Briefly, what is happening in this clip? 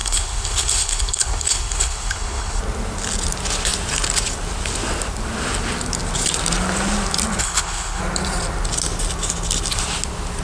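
Steel striker scraped down against flint to throw sparks for lighting a fire: scattered sharp clicks.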